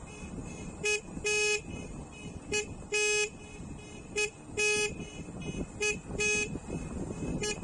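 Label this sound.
vehicle horn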